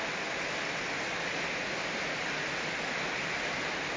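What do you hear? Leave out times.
Heavy rain pouring down in a steady, loud rush, with water streaming off the edge of the roof.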